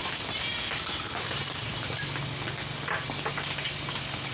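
Steady high-pitched chirring of night insects, crickets, with scattered light clicks of chopsticks and spoons against bowls and the pot. A low steady hum comes in about one and a half seconds in and stops near the end.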